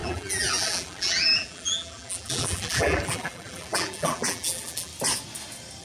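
Jug puppies (pug–Jack Russell crosses) playing: a few high, gliding squeaks about half a second in, then a run of short, sharp yips and clicks.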